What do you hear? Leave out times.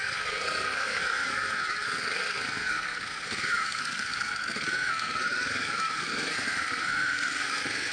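Trials motorcycle engine running under constantly changing throttle, its pitch rising and falling, with scattered knocks from the bike over rough ground.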